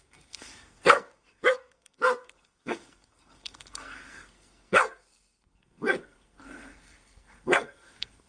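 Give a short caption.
Black-and-tan dog barking over and over in short, sharp barks.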